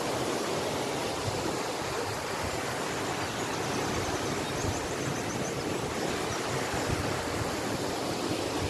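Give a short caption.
Waterfall pouring onto rocks and into a shallow pool, a steady rush of falling water.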